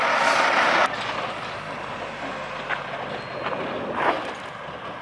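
Diesel semi truck hauling a forklift on a lowboy trailer, its engine running as it drives by. The sound is loud at first, drops abruptly about half a second in, and goes on as a quieter low engine hum.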